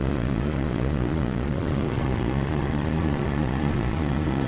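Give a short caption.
Tour helicopter in flight heard from inside the cabin: a loud, steady engine and rotor noise with faint steady high whining tones above it.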